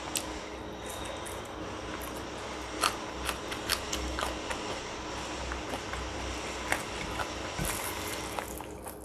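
Close-miked eating by hand: scattered sharp clicks and light crunches from chewing and from fingers breaking apart fried tempeh on a plate, over a steady low hum.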